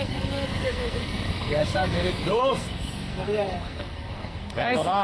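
Scattered voices talking and calling out over a steady low rumble of street traffic with a vehicle engine running.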